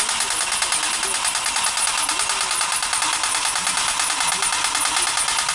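Battery-operated tin toy hot rod running, its small electric motor driving the mock V8 pistons in a fast, even, tinny clatter of about eight strokes a second.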